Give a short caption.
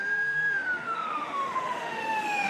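Police car siren wailing.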